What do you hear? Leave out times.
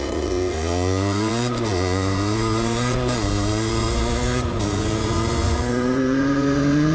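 Aprilia 50cc moped's two-stroke engine, fitted with an aftermarket exhaust, pulling away and revving up through several gears, its pitch rising and dropping back at each shift.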